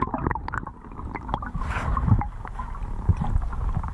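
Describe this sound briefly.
Underwater sound through a camera housing.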